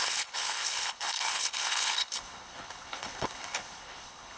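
A steady hiss broken off abruptly several times, ending about two seconds in, followed by a few faint clicks.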